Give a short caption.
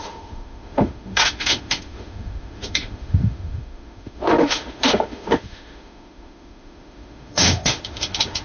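Air rifle shots of JSB Ultra Shock pellets into a steel pellet trap made from an old compressor tank.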